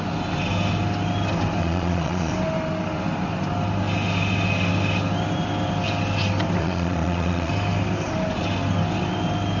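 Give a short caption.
Heavy-machine diesel engine running steadily, heard from inside a cab, with a thin whine that shifts slightly in pitch while an excavator digs snow.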